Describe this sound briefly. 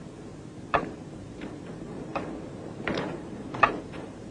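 Footsteps on a hard street.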